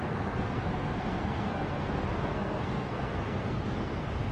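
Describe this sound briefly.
A train rolling past close by.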